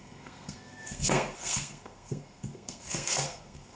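Kitchen knife slicing a carrot on a wooden cutting board, the blade knocking the board: one loud chop about a second in, then several lighter cuts.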